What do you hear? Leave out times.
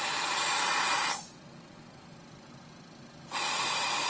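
Boeing 737 crew oxygen mask being flow-tested: each press of the stowage box's TEST/RESET lever sends oxygen hissing through the mask.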